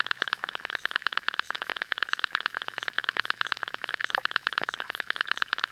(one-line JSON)
{"title": "Kelmė, Lithuania, underwater rhythms", "date": "2019-07-23 13:15:00", "description": "underwater recording in city's pond", "latitude": "55.63", "longitude": "22.94", "altitude": "114", "timezone": "Europe/Vilnius"}